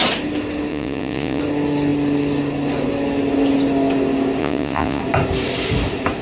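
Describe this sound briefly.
Soup broth with bacon and vegetables heating in a deep pan on a gas burner, coming up to a simmer: scattered small ticks and pops.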